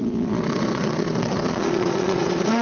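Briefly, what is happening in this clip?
Drag-racing motorcycle engine running at a steady idle.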